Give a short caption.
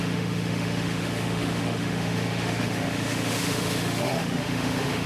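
Poulan Pro single-stage snowblower's four-stroke engine running steadily while its auger throws snow, with a hissing spray of snow over the engine note. The engine is freshly repaired and now keeps running on its own fuel; it runs like a top.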